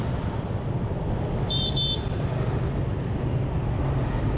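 Busy street traffic: a steady low rumble of engines and road noise, with a short high-pitched vehicle horn honking twice about two seconds in.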